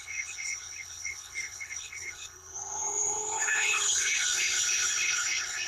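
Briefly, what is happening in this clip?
EzzDoo handheld chainsaw sharpener's small high-speed motor whining as its grinding stone is worked against the teeth of a chainsaw chain. The whine drops back briefly.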